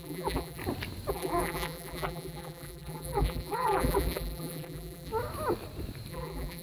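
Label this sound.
puppy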